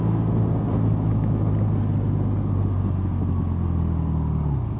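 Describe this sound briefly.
BMW R nineT's air/oil-cooled boxer twin running at a steady cruising speed.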